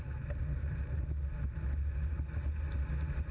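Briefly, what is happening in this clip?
Wind buffeting the microphone of a handlebar-mounted GoPro HD2 on a moving road bicycle: a loud, steady, deep rumble.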